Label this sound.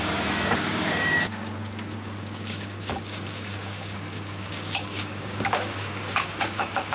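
knife chopping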